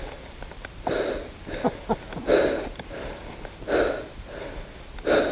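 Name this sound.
breathing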